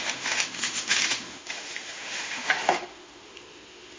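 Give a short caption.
Food sizzling in a frying pan, in two long stretches, with sharp clinks and knocks of utensils on pans and dishes in the quieter stretch between.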